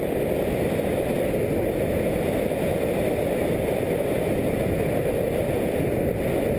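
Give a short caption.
Steady rush of airflow and propeller noise on the onboard camera of a radio-controlled plane in flight.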